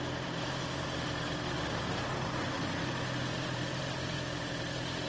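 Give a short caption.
A 2021 Honda CBR650R's inline-four engine idling steadily at an even pitch.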